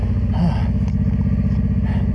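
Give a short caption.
Honda Transalp 600's V-twin engine pulling steadily at low revs up a steep, loose rocky trail, low in the rev range where the rider finds a flat spot.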